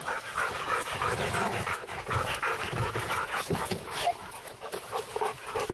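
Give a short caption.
Several dogs barking, whining and panting over splashing water while they swim and play.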